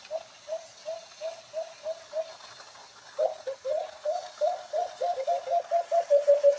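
White-eared brown dove (alimokon) calling: a series of short hooting coos about three a second, then after a brief pause a faster, louder run of coos that ends in a longer drawn-out note.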